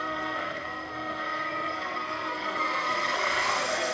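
A sustained, building drone from a film soundtrack, played through a laptop and picked up in the room, swelling louder toward the end.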